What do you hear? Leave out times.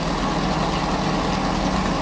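Ford GT40 Mk II's V8 idling steadily through its exhaust.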